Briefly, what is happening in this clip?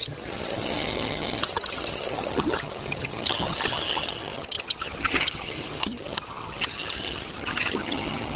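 River current rushing and lapping, with wind on the microphone and a few short sharp knocks and splashes scattered through.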